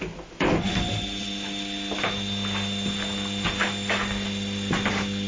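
Hotpoint washing machine's three-phase induction motor, fed 110 V single phase through a 16 µF phase-shift capacitor, starting after a couple of sharp clicks and then running with a steady electrical hum. A few light ticks sound over the hum.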